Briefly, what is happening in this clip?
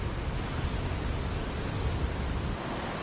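Steady rush of a fast mountain river over rapids, mixed with wind buffeting the microphone.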